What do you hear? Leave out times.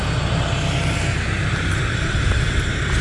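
Old working rice mill running, its stationary engine and milling machinery giving a steady low rumble.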